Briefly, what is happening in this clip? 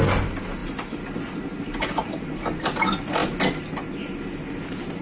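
A wooden door being closed and fastened.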